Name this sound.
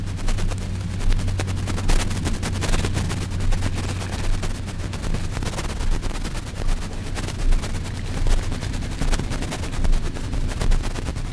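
wind noise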